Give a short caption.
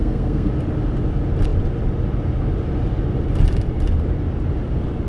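Car driving on a wet road, heard from inside the cabin: steady low engine and tyre rumble, with a few short knocks from bumps in the road.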